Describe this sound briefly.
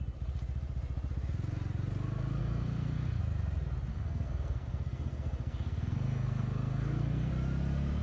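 Motorcycle engine running while riding in traffic, its note rising and falling with speed, under road and wind noise.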